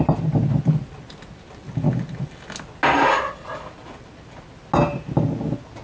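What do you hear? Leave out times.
Metal ladle clinking and knocking against a pot and glass canning jars as hot brine is ladled into the jars.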